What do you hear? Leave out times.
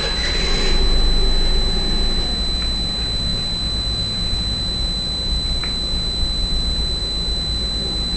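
Background room noise.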